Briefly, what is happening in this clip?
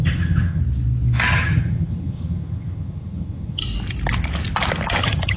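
Eggs knocked against a glass bowl and broken open: a few sharp cracks, the first the loudest.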